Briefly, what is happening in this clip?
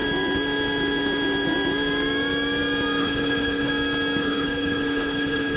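Cessna 150's engine at taxi power heard through the aircraft's intercom audio, as a steady hum with several fixed whining tones.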